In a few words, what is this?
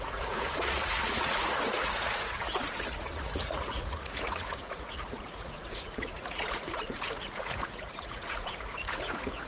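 cast net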